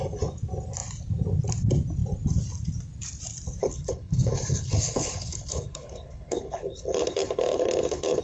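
Light rain pattering on flooded water, with irregular small clicks and splashes. About six and a half seconds in, a louder rapid rattling starts.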